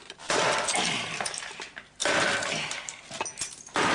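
Two loud crashes of something breaking and shattering, about two seconds apart, each trailing off in a clatter of falling pieces, then a single sharp knock near the end.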